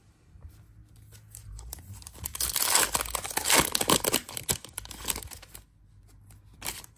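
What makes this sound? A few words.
card pack wrapper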